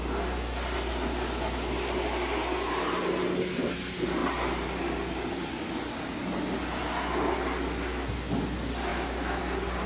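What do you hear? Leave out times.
Steady hissing water spray on a dump truck's wheels and tyres over a constant low engine hum.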